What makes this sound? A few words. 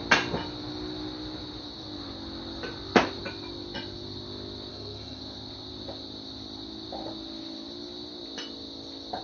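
insects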